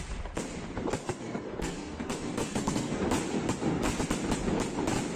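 Fireworks display: a rapid, irregular barrage of aerial bursts and launch reports, several bangs a second and overlapping, over a continuous noisy crackle.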